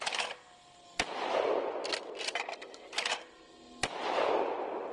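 Two shots from a Remington 870 pump-action shotgun with an 18-inch barrel, about three seconds apart, each echoing away for a second or more. Between them come several sharp mechanical clacks of the gun being handled, the kind made when the pump is worked for the next round.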